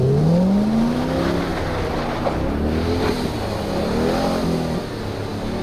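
C8 Corvette's V8 revving up and down in repeated sweeps as the car spins donuts in snow.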